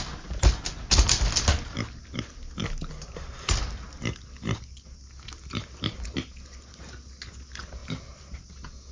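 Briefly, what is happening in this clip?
Micro pig grunting and snuffling as it moves about its wire pen, with irregular sharp clicks and knocks.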